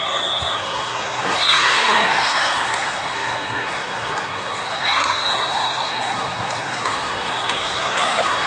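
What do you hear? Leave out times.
Echoing gym din of a volleyball match: many overlapping voices of players and spectators, with repeated short high squeaks and a few sharp ball impacts on the hardwood court.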